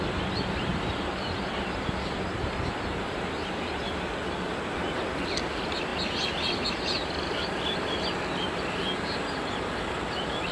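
Small birds chirping and twittering, more busily from about halfway through, over a steady background rush of noise and a low hum that fades out near the end.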